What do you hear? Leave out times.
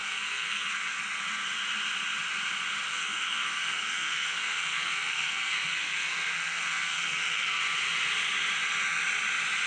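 Märklin H0 model diesel locomotive running: a steady noise with no clear pitch that grows gradually louder.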